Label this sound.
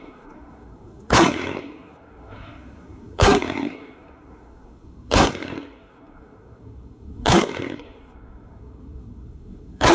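pistol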